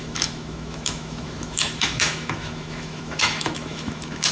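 Small plastic Lego bricks being picked up and set down on a wooden tabletop: a string of about eight sharp, irregular clicks and taps.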